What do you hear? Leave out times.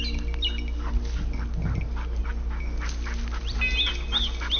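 English setter whining.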